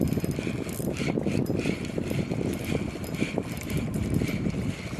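Spinning fishing reel being cranked steadily, its gears making a rapid, continuous clicking as line is wound in under the load of a hooked fish.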